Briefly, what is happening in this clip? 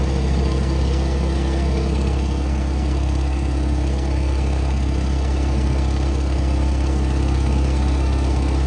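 Husky Pro upright air compressor running steadily, its electric motor driving the cast-iron pump as it builds tank pressure toward 100 psi.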